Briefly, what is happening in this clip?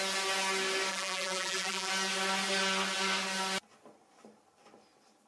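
Electric random orbit sander with 80-grit paper running steadily on a painted wooden shutter, taking off loose paint.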